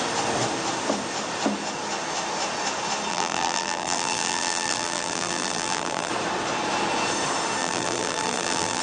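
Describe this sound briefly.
A 6-foot double-cut band saw headrig running and sawing a log as the carriage feeds it through the blade: a steady mechanical whine over a rushing, rolling clatter, with a few short knocks.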